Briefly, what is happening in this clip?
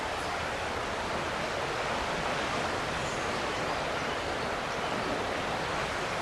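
Steady outdoor background hiss, like wind in foliage or distant running water, with no distinct events.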